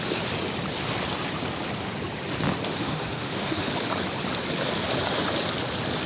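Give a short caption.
Steady rush of water from a wide concrete-lined canal running high, with a few faint knocks.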